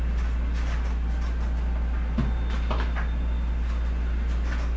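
Scattered light knocks and clatter of a juicer and other kitchen things being handled and put away, over a steady low hum.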